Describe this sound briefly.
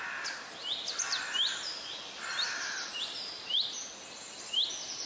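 Birds chirping.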